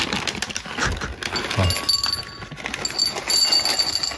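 Many small irregular clicks and crunches of dry cat kibble: cats chewing pellets off the floor and out of a dish, and more pellets rattling into a bowl as they are poured from a pouch.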